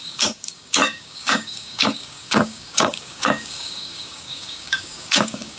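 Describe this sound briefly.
Stone pestle pounding a fried pigeon into chili sambal in a stone mortar.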